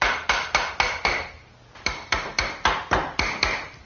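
Hammer tapping the end of a galvanized steel electrical conduit pipe, driving it home through an eye bolt on the swing frame. The light blows come in two quick runs, about four a second, with a short pause between, and each carries a slight metallic ring.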